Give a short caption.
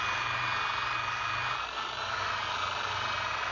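Electric rotary polisher running steadily, its soft black foam pad buffing fine polishing compound on latex-painted fabric.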